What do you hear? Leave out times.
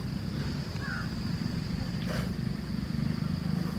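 Outdoor ambience: a steady high-pitched insect drone over a low steady rumble.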